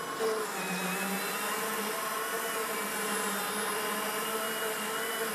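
Allett Stirling battery-powered cylinder mower with a 10-blade cutting cylinder running and cutting, scalping the lawn at 3 mm: a steady whir from the motor and spinning reel.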